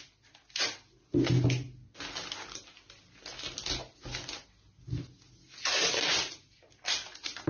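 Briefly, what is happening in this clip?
Masking tape being pulled off the roll and torn into strips in several loud rips, amid crinkling and rustling of thin plastic film being folded and pressed down by gloved hands.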